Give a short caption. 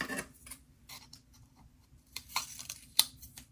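Soft desk crafting sounds.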